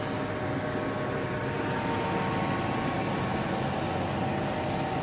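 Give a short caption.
Steady background hum and hiss of a running fan, with a few faint steady tones.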